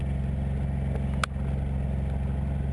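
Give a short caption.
John Deere Gator 855D's three-cylinder diesel engine running as the vehicle drives over a dirt track, heard close to the front-left wheel.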